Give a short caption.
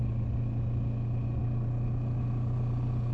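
Motorcycle engine running steadily under way, a strong low hum with a faint high whine over it.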